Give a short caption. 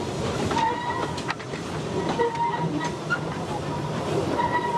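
Open passenger wagons of a small railway rolling along the track: a steady rumble and rattle of wheels on rails.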